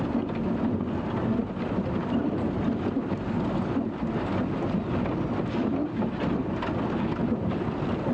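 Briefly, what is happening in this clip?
Vehicle driving on a rough dirt road, heard from inside the cab: a steady engine and road rumble with scattered knocks and rattles.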